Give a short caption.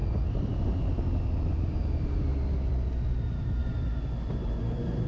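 Sport motorcycle engine heard from the rider's seat, accelerating several times with its pitch climbing through the revs and dropping back at each gear change or roll-off, over steady wind noise.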